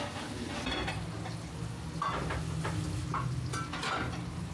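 Metal spoons clinking against metal bowls and steel serving trays while people eat, several sharp ringing clinks in the second half over a steady low hum.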